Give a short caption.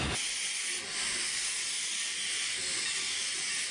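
Shay geared steam locomotive hissing steam steadily.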